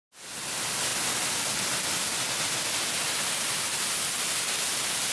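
Whitewater rushing over a creek ledge drop, a steady loud hiss of churning water that cuts in after a moment of silence.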